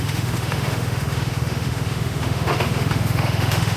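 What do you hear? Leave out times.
Small motorcycle engine running at low speed up a broken, potholed road, its pitch rising and falling with the throttle. Knocks and rattles come from the bumps.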